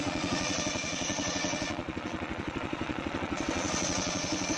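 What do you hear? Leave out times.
Engine-driven homemade circular saw running steadily, its engine pulsing evenly underneath.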